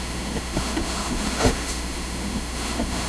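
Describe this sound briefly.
Lexmark X5495 all-in-one inkjet printer printing its alignment test page.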